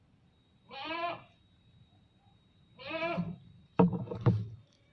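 A goat bleating twice, each call about half a second long with a quavering wobble in its pitch. A few short knocks follow near the end.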